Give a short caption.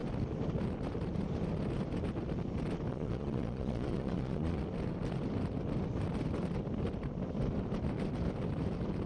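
Steady rumble of an ICF passenger coach running at speed along the track, heard at an open window with wind rushing over the microphone.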